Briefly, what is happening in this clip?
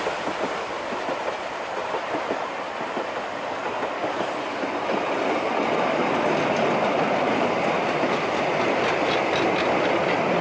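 Two Vale of Rheidol narrow-gauge 2-6-2T steam tank locomotives, Nos. 7 and 8, double-heading a mixed train past at close range.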